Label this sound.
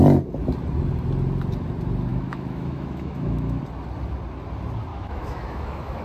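car engine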